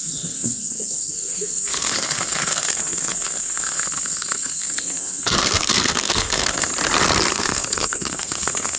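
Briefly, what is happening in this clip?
Steady high-pitched drone of insects in the background.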